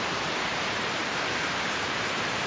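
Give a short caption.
Homemade RC turbofan (TF200-1 prototype) running.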